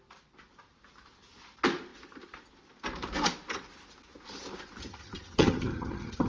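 Soft rustling in a quiet room, a sharp click about two seconds in, and a louder thud near the end as a door is opened.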